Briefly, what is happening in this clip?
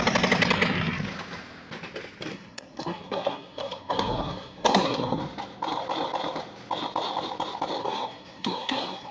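Several bursts of rapid automatic gunfire over the running engine and rattle of a moving military vehicle.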